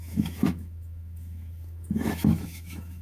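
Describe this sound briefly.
Soft knocks and rubs of a carved wooden piece being handled and shifted on a wooden workbench.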